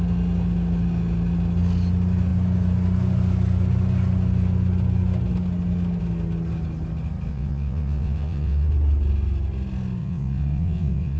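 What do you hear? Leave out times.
Side-by-side utility vehicle's engine running as it drives along.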